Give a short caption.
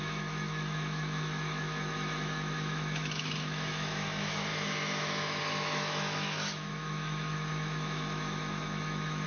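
Bench polishing motor running steadily with a constant hum, spinning a white buffing wheel that a wooden cricket bat is pressed against, giving a rubbing sound.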